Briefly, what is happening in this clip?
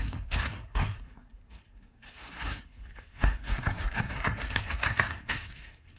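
Crisp crunching and crackling of a raw savoy cabbage head being cut through with a knife on a wooden cutting board, in two long bouts.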